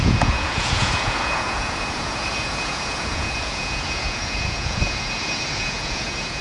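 Jet engines of a Boeing 757 airliner running as it rolls along the runway: a steady rushing noise with a steady high whine, swelling briefly about half a second in, with some low rumbling near the start.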